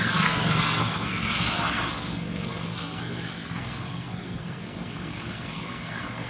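Engine drone of a passing motor vehicle or aircraft, loudest about half a second in and then easing off to a steady hum.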